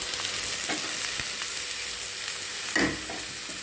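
Chopped beetroot dropped into hot oil with frying onions in a pan, sizzling steadily as it lands and is stirred. A single sharp knock about three seconds in.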